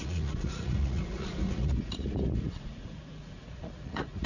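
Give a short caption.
Small steel parts clinking and tapping as they are handled and set down on a steel tube.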